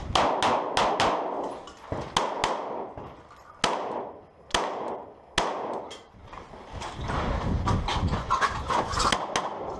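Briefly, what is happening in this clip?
Close-range gunfire: many sharp shots in quick strings with short pauses between them, each ringing on briefly.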